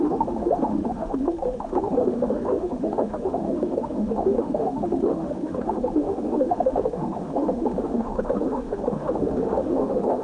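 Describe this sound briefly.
Muffled underwater ambience: a steady, dense bubbling and gurgling of water with no high sounds in it.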